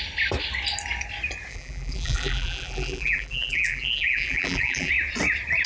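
A bird calling with a quickly repeated rising-and-falling note, about four a second, starting a little past the middle, with a few faint clicks scattered through.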